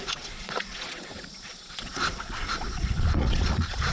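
Handling noise in a small boat: a few sharp clicks, then low rumbling knocks for the last second or so.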